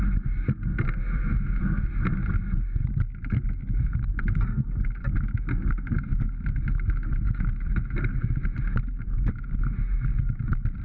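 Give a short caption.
A bike riding fast down a rough dirt trail: a steady rumble of tyres and frame with many short knocks and rattles from bumps and roots, mixed with wind on the action camera's microphone.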